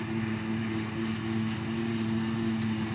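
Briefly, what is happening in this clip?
New Holland FX60 forage harvester running under load, picking up and chopping grass for silage, a steady engine and machinery drone with a held whine on top.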